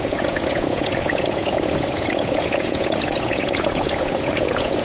stream finland4
A small stream in the woods of Finland.
field-recording, stream, nature, water, river, ambient